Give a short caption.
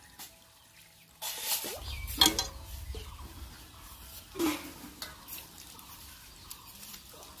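Chickens clucking a few short times.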